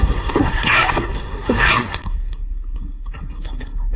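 Women's voices calling out and laughing for about two seconds. The sound then cuts to soft, irregular quick taps and clicks as red wine is poured from a bottle through a metal pourer spout into a wine glass.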